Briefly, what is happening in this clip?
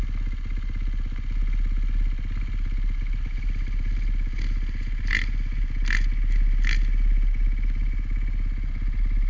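Dirt bike engine running steadily as the bike is ridden over a motocross track, with a heavy low rumble throughout.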